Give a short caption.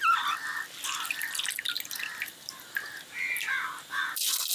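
Water splashing and dripping as soaked rice is tipped from a bowl into a pot of biryani gravy, with birds chirping in the background.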